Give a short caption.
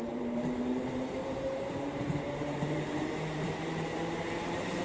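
Class 318 electric multiple unit accelerating past, its traction motors whining in several tones that climb steadily in pitch, over the rumble of wheels on rail.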